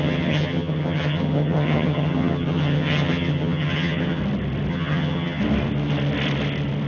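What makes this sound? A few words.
aircraft engine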